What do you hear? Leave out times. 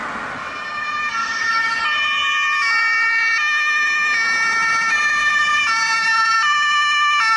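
Several German two-tone emergency-vehicle sirens (Martinshorn) sound at once, their alternating high-low notes overlapping out of step.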